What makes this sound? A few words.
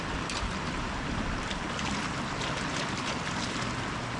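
ambient noise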